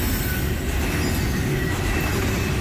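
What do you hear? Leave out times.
Norfolk Southern double-stack intermodal freight train rolling past: a loud, steady rumble and clatter of the loaded well cars' wheels on the rails, unbroken throughout.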